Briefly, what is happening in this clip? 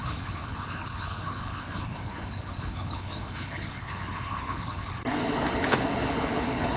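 Outdoor ambience with birds chirping now and then over a steady background hiss. The sound changes abruptly a few times.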